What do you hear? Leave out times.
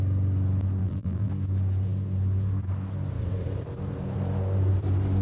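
Petrol lawn mower engine running steadily while cutting long grass, with small brief dips in level.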